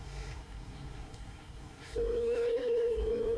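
Ringback tone from a cell phone's speaker: the number being called is ringing and has not been answered yet. One steady two-second ring tone starts a little over halfway through, in the phone network's cadence of two seconds on and four off.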